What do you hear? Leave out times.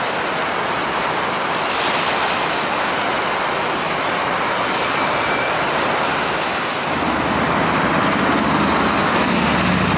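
Wind noise on the microphone over the wash of water.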